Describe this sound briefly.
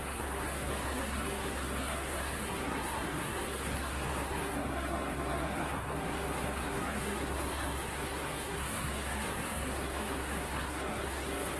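Cessna 172's piston engine and propeller running steadily in flight: a constant low drone under a loud, even rush of air.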